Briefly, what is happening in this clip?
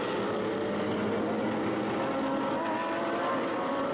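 A large field of GT race cars passing together, many engines at high revs overlapping into one loud, steady din, with several engine notes rising in pitch as the cars accelerate.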